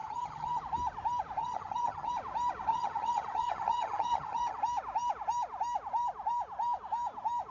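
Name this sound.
ambulance siren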